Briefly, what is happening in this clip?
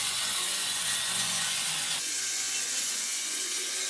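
Circular saw ripping a narrow strip off the edge of a plywood board, running steadily at full speed through the cut.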